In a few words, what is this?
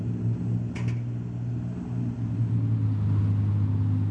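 boat engine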